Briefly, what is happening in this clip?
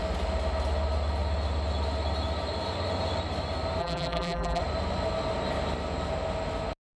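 Class 67 diesel locomotive engines running at a steady, loud, low drone.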